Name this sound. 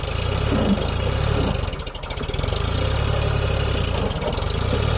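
diesel engine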